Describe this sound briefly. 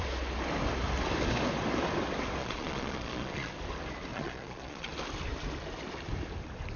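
Sea surf washing against shoreline rocks, with wind buffeting the microphone as a low rumble.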